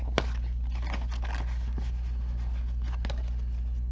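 Paper bills and envelopes being handled: soft rustling with a sharp click about half a second in and another near the end, over a steady low hum.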